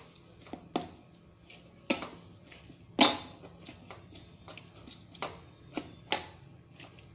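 Hands mixing samosa dough in a steel bowl: irregular sharp clicks and knocks of the bowl and the wrist bangles, about one or two a second, the loudest a little under three and a half seconds in.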